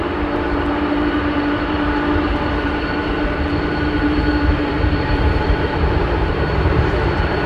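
Boeing 787-9 airliner's jet engines at take-off thrust as it lifts off and climbs away: a loud, steady rumble with a thin steady whine over it, swelling slightly partway through.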